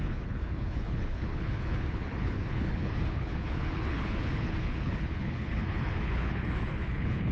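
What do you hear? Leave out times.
Car driving along a city road: steady engine and tyre-on-road rumble, with a faint hum that holds one pitch throughout.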